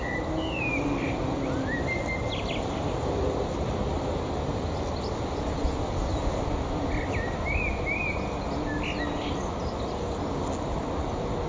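Bees buzzing faintly among lavender flowers over a steady rush of wind. A bird sings two short phrases of quick whistles, near the start and about seven seconds in.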